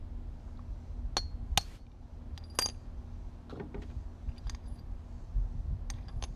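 A steel punch clinking against a mower deck spindle housing and its bearing: a handful of irregular sharp metallic taps, the loudest about one and a half and two and a half seconds in, as the bearing is driven out. Under them runs a low rumble.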